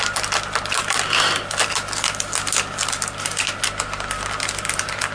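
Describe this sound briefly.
Light, irregular clicking and tapping of small plastic diamond-painting drills being picked up and sorted by fingers and long fingernails on a plastic-covered canvas.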